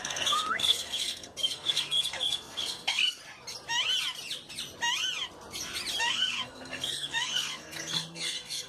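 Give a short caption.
A large flock of caged parakeets chattering and screeching together: a dense, unbroken mass of high chirps, with now and then a single louder squawk sliding up and down in pitch.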